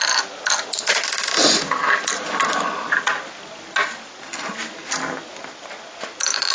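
Small round plastic building-block pieces clicking and rattling as they are dropped into little plastic toy trash bins, and the bins clacking down on a hard tabletop. The clicks come in several quick clusters, with single clicks between them.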